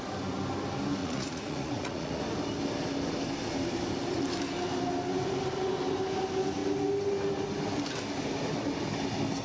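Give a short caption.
Sydney Trains Tangara double-deck electric train pulling out and gathering speed.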